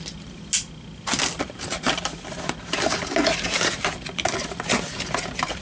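Cardboard box of YJ speed-stacking cups being opened by hand: flaps pulled open and the box handled, making an irregular run of taps, scrapes and rustles. The taps come thickest in the second half.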